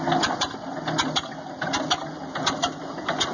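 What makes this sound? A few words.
tractor engine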